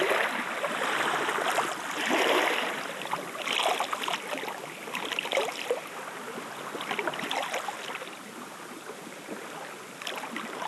Lapping waves of the sea, Russia, The White Sea. - Lapping waves of the sea
Lapping waves of the sea.
Легкий плеск волн.